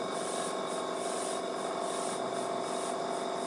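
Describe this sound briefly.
Airbrush compressor running steadily: a buzzing hum with a hiss of air over it.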